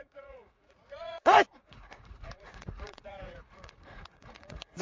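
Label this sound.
air horn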